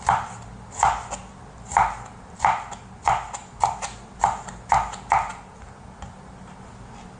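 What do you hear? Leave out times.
Chef's knife dicing tomato on a plastic cutting board.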